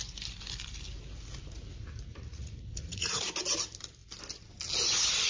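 Cheap plastic tape being peeled off a car's fibreglass-and-bondo nose panel, in two ripping pulls: one about two and a half seconds in and a longer, louder one about four and a half seconds in.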